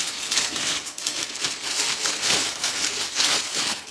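Saree fabric rustling as it is unfolded and handled close to the microphone, an irregular crinkly rustle that swells and fades.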